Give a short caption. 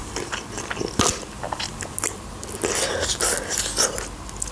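Close-up eating sounds: biting and chewing on boiled chicken leg meat eaten off the bone.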